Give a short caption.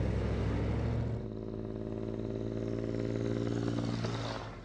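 Vintage diesel semi-truck engines running at road speed, a steady drone.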